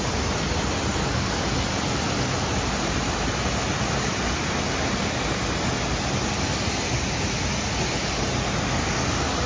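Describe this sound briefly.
Mantayupan Falls, a tall waterfall, pouring into its pool: a steady, even rush of falling water.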